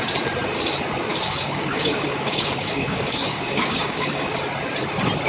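Insects chirping in short high-pitched bursts, about two a second, over faint background noise.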